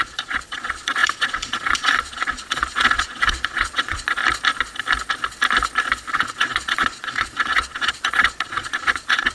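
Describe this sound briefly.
Rapid, irregular rattling and ticking of a head-mounted camera and the player's kit jostling as he runs over grass.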